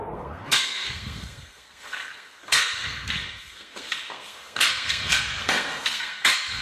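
Wooden training staffs clacking against each other in sparring: several sharp strikes, irregularly spaced, with a quicker run of them in the middle, and duller low thuds in between.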